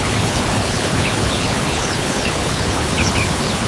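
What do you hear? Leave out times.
Steady outdoor hiss with faint, scattered bird chirps.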